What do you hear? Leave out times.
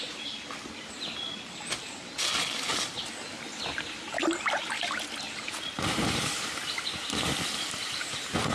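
Outdoor forest ambience with small birds chirping repeatedly over a steady background hiss.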